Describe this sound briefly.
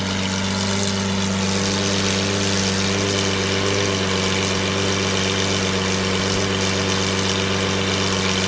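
2009 Lamborghini Murciélago's V12 with an aftermarket exhaust idling steadily.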